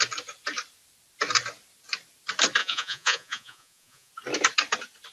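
Computer keyboard typing: clusters of rapid keystrokes in four or five short runs, with brief pauses between them.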